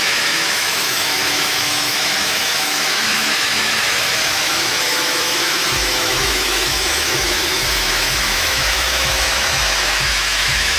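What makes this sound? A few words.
angle grinder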